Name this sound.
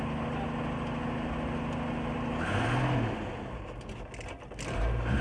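vehicle engine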